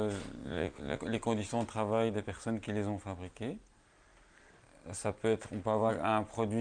Court-St.-Étienne, Belgique - Couleurs Sud
Couleurs Sud is a fair trade shop. The owner explains what is this kind of shop and where the objects come from.
Children (6 years) ask questions to the owner as they are learning to become reporters !